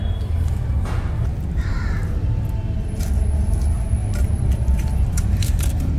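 Bata fish being scaled and cut on a bonti, the upright floor-mounted blade: scattered short scraping clicks of fish against the blade over a steady low background rumble. A crow caws faintly about two seconds in.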